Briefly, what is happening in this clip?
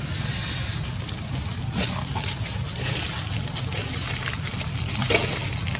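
Dry fallen leaves crackling and rustling under a walking macaque's feet, over a steady low rumble.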